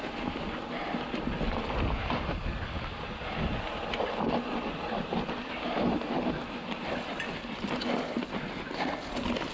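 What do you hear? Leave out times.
Fezzari Wasatch Peak hardtail mountain bike rolling down a steep, loose rocky trail: a continuous rumble of tyres over gravel and rock with frequent rattles and clicks from the bike.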